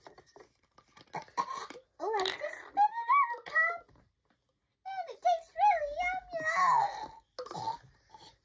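A girl's high-pitched, squeaky, chipmunk-like pretend voice babbling without clear words, in two swooping phrases.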